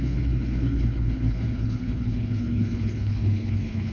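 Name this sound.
airliner cabin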